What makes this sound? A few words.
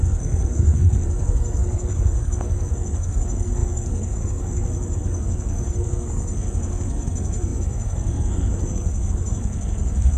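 insects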